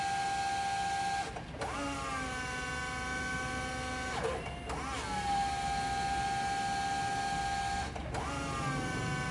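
Hyster E30HSD electric forklift's hydraulic pump motor whining in repeated runs of about three seconds, each starting with a quick rise in pitch, as the mast is tilted forward and back. The runs alternate between a higher and a lower steady pitch, with short breaks between them.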